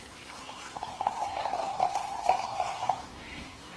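Hot water poured in a thin stream from a gooseneck kettle into a glass measuring cup: a faint trickling pour with a steady ringing note through the middle, easing off before the end.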